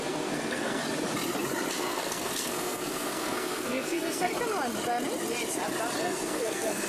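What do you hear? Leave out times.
Steady rumble and rattle of a moving passenger train, heard from inside the carriage.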